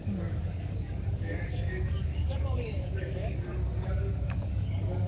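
Indistinct voices of people talking some way off, over a steady low rumble.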